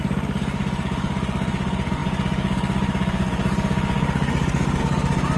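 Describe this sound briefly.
Woodland Mills HM126 portable band sawmill's gas engine running steadily under load as its band blade saws through white oak.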